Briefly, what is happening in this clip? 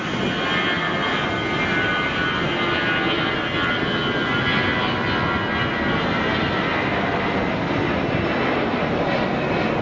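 Airbus A319 twin-jet engines climbing out after takeoff: a steady jet roar with a faint whine that slowly drops in pitch as the airliner moves away.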